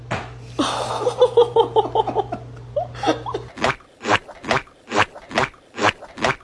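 Loud crunching chewing, about two bites a second, starting about three and a half seconds in. Before it, a steady low hum and a short run of quick pitched sounds.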